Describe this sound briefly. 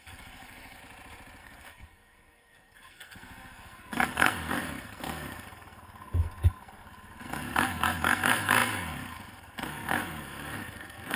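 Quad ATV engine under way.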